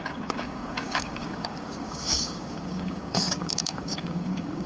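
A cat eating dry kibble from a clear food container: scattered crunches and small clicks, with a sharp click about three seconds in, followed quickly by a cluster of three more.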